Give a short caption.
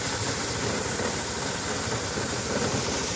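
Engine-driven corn sheller running steadily, its small engine and spinning drum shelling corn.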